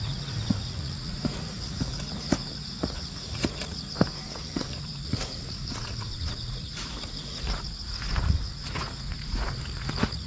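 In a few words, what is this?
footsteps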